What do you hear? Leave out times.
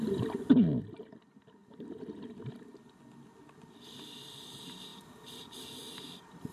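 Scuba diver breathing through a regulator underwater: hissing inhalations alternating with loud rumbling rushes of exhaled bubbles, about two full breaths.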